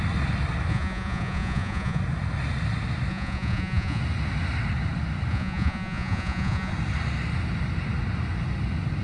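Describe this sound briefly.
Rocket engine firing on a horizontal test stand: a loud, steady, deep rushing noise that holds without a break.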